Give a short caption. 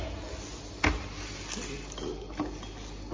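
Clear plastic bags rustling and crinkling as they are handled.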